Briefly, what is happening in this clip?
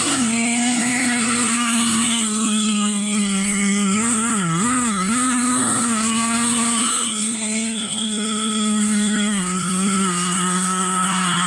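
Radio-controlled truck's motor running with a steady buzzing tone that rises and falls in pitch several times as the throttle is worked.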